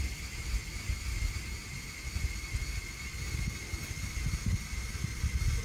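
Wind buffeting the microphone in uneven low gusts, over a steady, thin high-pitched whine and hiss.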